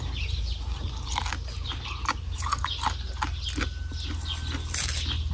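A knife peeling and cutting the fibrous skin off a fresh, crisp plant stalk: faint, scattered small clicks and crackles.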